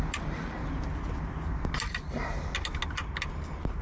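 Small metallic clicks and tinks of an Allen key and wrench working the nut on a steering wheel's metal mounting bracket. There is a sharp click about two seconds in, then a quick run of clicks and one more near the end.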